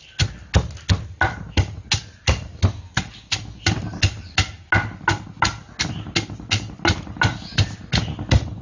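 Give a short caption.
Long wooden pestle pounding garlic, garcinia, pepper and cinnamon in a stone mortar.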